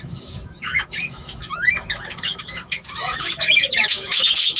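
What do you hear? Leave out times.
A flock of budgerigars chirping and chattering.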